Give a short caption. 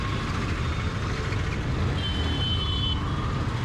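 Motorcycle riding in city traffic: steady engine and road rumble.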